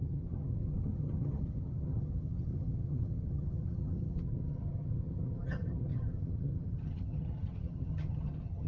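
A Renfe Class 449 electric multiple unit cruising, heard from inside the carriage: a steady low rumble of running on the track, with a faint steady tone over it for a few seconds and a brief sharp sound about five and a half seconds in.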